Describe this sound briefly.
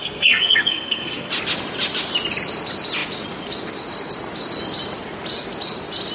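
Wild birds calling with short, sharp downward-sliding whistles.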